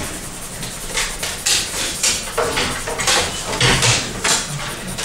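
Coloured pencil shading on drawing paper: a run of short, scratchy back-and-forth strokes, about two a second, faint.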